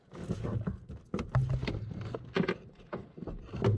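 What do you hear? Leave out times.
Irregular knocks, clatters and rubbing as a Volvo 740's engine wiring harness, with its plastic connectors, is dragged through a tight opening into the engine bay and snags on the way.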